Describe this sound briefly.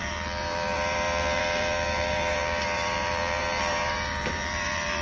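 Electric pet hair trimmer running steadily with a buzzing hum as its blade trims the fur around a Yorkshire terrier's eye.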